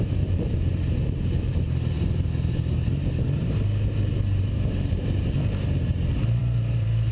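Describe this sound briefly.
1959 Norton Dominator 600's parallel-twin engine running on the road, freshly overhauled.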